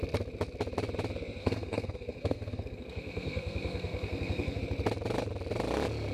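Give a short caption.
ATV engine chugging at low revs, its firing pulses uneven as it works.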